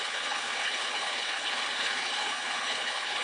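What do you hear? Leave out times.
Electric hot-air blower running steadily with a faint whine, heating the bitumen sound deadening on a car floor.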